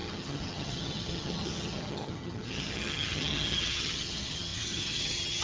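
Steady hiss of steam from a distant steam locomotive, coming in about two and a half seconds in, over a low steady engine hum.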